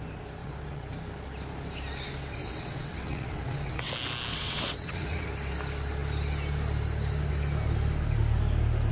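Wild birds calling in dry forest, with thin high whistles and glides scattered throughout, and a buzzing trill lasting about a second roughly three and a half seconds in. Underneath, a low steady engine hum, typical of an idling vehicle, grows louder in the second half.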